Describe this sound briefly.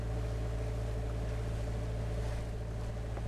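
A sailing yacht's engine running steadily as the boat motors along with its sails furled.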